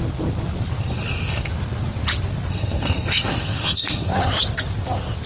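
Steady high-pitched insect drone, like crickets or cicadas, with a few short high squeaks and clicks about four seconds in.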